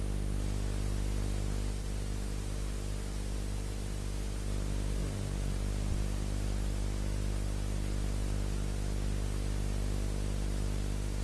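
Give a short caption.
Steady electrical hum with many harmonics over a constant hiss, with no room sound at all: a camcorder recording with its microphone unplugged.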